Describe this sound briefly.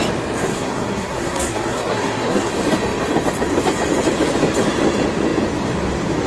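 Freight train cars, covered hoppers and tank cars, rolling past, their steel wheels on the rails making a steady rumble.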